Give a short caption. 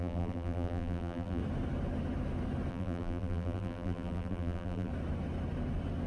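Apollo Fox ultralight aircraft's engine and propeller droning steadily in flight, heard from inside the cockpit at an unchanging pitch.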